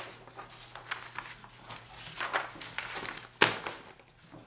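A sheet of paper rustling and crackling as it is handled, in short bursts, with one sharp, louder crackle about three and a half seconds in.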